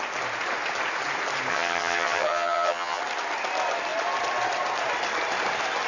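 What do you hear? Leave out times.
A large audience applauding steadily.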